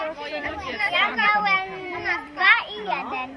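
Children's voices talking in the background, high-pitched and overlapping, with no other distinct sound.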